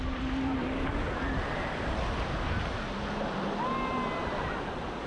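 Ocean surf washing onto the beach, a steady rushing wash, with wind on the microphone and faint distant voices.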